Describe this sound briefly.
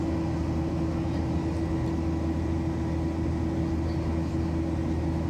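Steady cabin drone of a Boeing 737-800 in flight, heard from inside the passenger cabin: the CFM56 engines and airflow make an even rushing noise with a constant low hum running through it.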